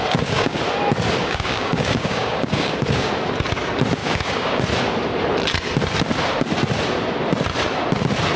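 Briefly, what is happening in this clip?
Fireworks display in a dense barrage: a continuous rapid run of bangs over steady crackling from fan-shaped volleys of comets and bursting shells.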